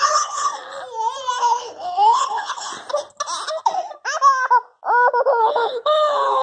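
Toddler laughing in a run of loud, high-pitched bursts with sliding pitch, cutting off shortly before the end.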